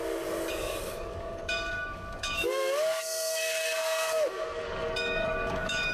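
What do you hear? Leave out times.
Chime steam whistle of a Cass Scenic Railroad Shay geared steam locomotive, No. 4, blowing a series of long blasts with a few short toots between them. Each blast opens with a slight upward slur into a chord of several tones, over the hiss of escaping steam.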